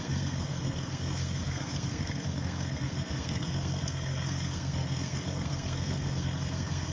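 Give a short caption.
2004 Donzi 22 Classic's V8 sterndrive engine running steadily at low speed.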